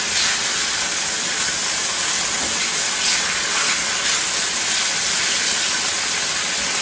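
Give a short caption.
Flounder fillets frying in avocado oil in a frying pan, a steady sizzle.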